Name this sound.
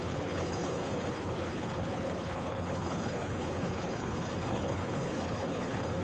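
train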